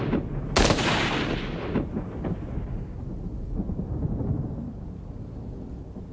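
A single gunshot about half a second in, ringing out with a long echoing tail, then a low rumble.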